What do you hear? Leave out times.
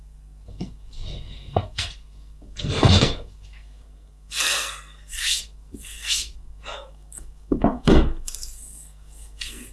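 Hands handling a phone box on a desk: a run of short rustles and swishes.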